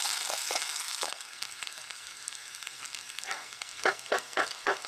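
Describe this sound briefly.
Shredded hash browns sizzling in bacon fat in a pan.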